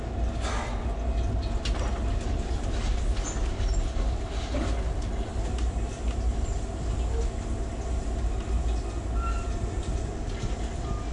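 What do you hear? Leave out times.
Passenger train heard from inside a coach: a steady low rumble of wheels on rail under a constant hum, with a few scattered clicks and knocks.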